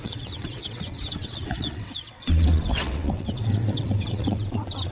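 A crowd of domestic chicks peeping, a dense stream of short, high chirps that fall in pitch. About halfway through there is a low thump, and a low hum runs under the peeping after it.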